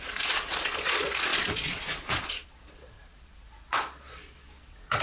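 Rustling, crinkling handling noise for about two and a half seconds, then a single sharp click about four seconds in and a short run of clicks near the end.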